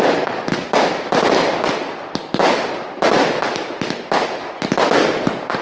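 Category 2/3 consumer fireworks going off in a rapid barrage: sharp bangs several a second, each trailing off in an echoing tail as the aerial shells burst.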